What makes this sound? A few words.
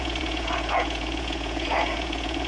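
dog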